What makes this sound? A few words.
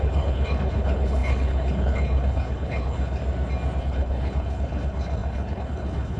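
freight train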